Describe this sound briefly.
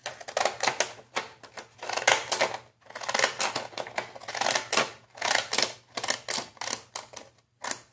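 Decorative-edge craft scissors cutting paper: runs of quick, crisp snips with short pauses between runs as the blades work along the patterned edge.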